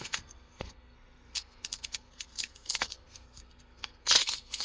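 Plastic wrapper of a Bowman baseball card pack crinkling and crackling as it is handled and torn open: a run of short, sharp crackles, with a louder, longer crinkle about four seconds in.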